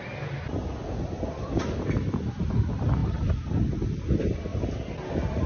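Wind buffeting a phone microphone: a loud, uneven low rumble.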